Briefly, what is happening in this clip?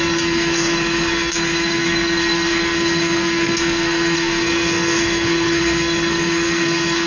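Steady electric motor hum with one strong constant tone, joined by a handful of brief, sharp metallic clinks scattered through.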